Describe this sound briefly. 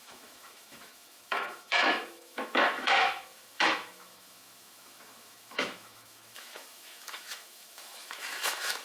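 Golding Pearl No. 3 treadle platen letterpress being worked.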